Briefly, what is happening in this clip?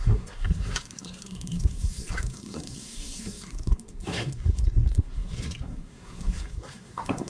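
Fishing reel being cranked in and clicking while a hooked fish is played, with scattered knocks and clatter of gear handled in an aluminium boat.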